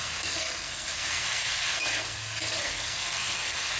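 Koi fish in mustard and poppy-seed paste sizzling in hot oil in a kadai while being stirred with a spatula, which scrapes and knocks against the pan a few times.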